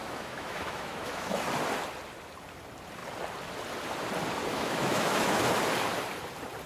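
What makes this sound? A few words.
waves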